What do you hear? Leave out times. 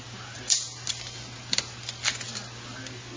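Cardstock cutouts on foam adhesive dots being handled and pressed onto a scrapbook page: scattered light paper clicks and crackles.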